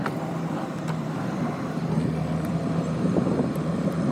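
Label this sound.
car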